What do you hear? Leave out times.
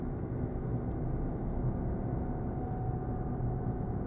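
Car engine and road noise inside the cabin while driving.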